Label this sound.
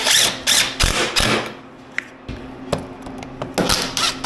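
cordless drill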